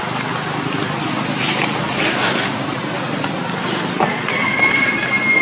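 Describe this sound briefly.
A steady, high-pitched insect drone over a background hiss.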